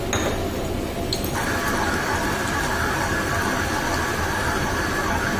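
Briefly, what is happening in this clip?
Steady hum of a BioFlo 120 bioreactor's pump running as it feeds inoculum through the tubing.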